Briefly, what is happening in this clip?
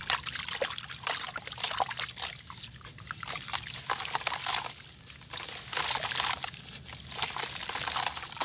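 Gritty clumps of dried mud crumbled by hand and trickling into a basin of water, with sloshing and splashing as the hands squeeze wet lumps.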